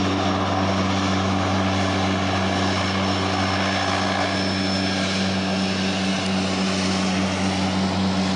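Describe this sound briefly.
Twin Pratt & Whitney PT6A turboprops and propellers of a de Havilland Canada DHC-6 Twin Otter floatplane droning steadily as it runs on the water after landing, with a faint high turbine whine slowly falling in pitch.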